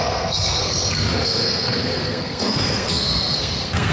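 Indoor basketball game on a hardwood court: the ball bouncing on the floor, with short high squeaks like sneakers on the court, over the hall's echoing background noise.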